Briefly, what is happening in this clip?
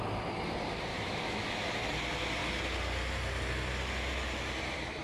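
City street traffic.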